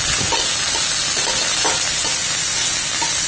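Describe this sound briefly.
Large Gulf shrimp sizzling in olive oil in a hot sauté pan, with light clicks of metal tongs against the pan as they are turned.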